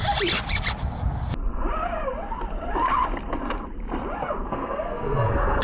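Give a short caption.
Shimano fishing reel cranking in line in short raspy bursts as a small largemouth bass is brought in, with wind rumbling on the microphone.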